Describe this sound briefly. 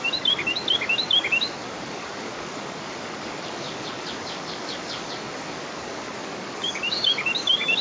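Steady rush of river water pouring over a dam's weir and through the rapids below.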